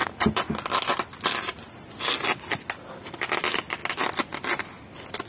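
Kitchen knife cutting around the rind of a small oval watermelon, a rapid irregular series of short crisp crackles and scrapes as the blade slices through rind and flesh. It goes in bursts for about five seconds, then mostly stops.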